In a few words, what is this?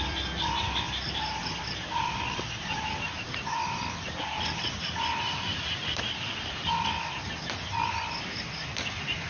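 frog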